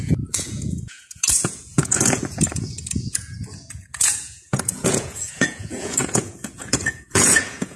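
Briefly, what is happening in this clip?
Irregular metallic clinks and knocks as steel locking pliers and parts are handled and tapped with a small hammer.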